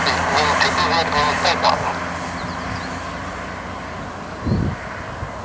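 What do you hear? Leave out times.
Distant Dassault Falcon 50 trijet, its turbofan engines a steady rush as it flies a touch-and-go circuit.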